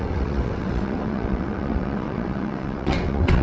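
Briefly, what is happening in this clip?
A wooden room door opened by its lever handle: a rustle of movement.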